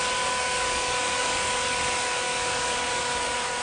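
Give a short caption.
Motor and propeller of a model aircraft, heard from its onboard camera.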